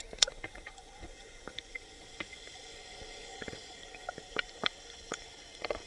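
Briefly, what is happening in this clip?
Muffled underwater sound picked up by an action camera held just below the sea surface: a low, even murmur broken by scattered sharp clicks and taps.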